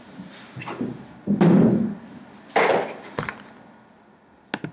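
Two dull thumps about a second apart, the first the loudest, followed near the end by a few short sharp clicks.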